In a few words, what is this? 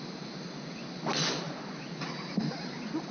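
golf club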